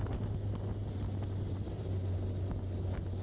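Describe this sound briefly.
Motorcycle engine running steadily on the move, its pitch drifting slowly up and down with the throttle, under heavy wind rush over the microphone.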